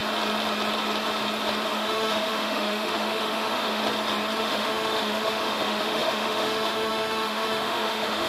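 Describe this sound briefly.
Countertop blender motor running continuously, blending a thick mix of fruit, cream cheese and milk.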